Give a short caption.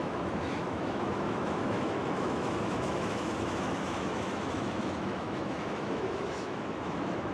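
Freight train of loaded tank cars rolling past at speed, its steel wheels running over the rails in a steady, loud clatter and rumble.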